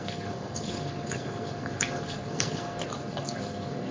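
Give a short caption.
People eating crisp fried cauliflower pakoras by hand.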